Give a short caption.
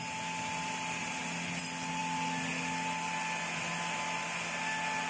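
Automatic edge banding machine running, its motors giving a steady hum with a high whine.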